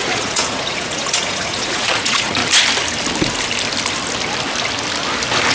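Water running and trickling steadily, with a handful of sharp clicks and clacks on top, the loudest a little under halfway through.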